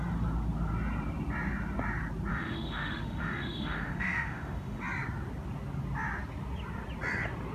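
Crow cawing: a quick run of about eight caws, then a few single caws about a second apart.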